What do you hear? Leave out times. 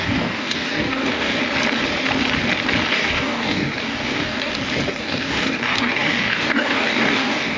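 Mountain bike rolling along a dirt trail: a steady rushing noise with frequent small clicks and rattles from the tyres and the bike.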